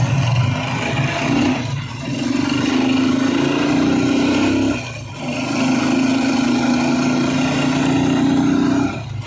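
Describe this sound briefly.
Tricycle's motorcycle engine running under way, heard from inside the sidecar, with road and traffic noise.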